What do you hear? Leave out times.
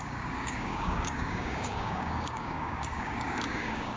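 Road traffic on the adjacent road: a steady rush of tyres and engines.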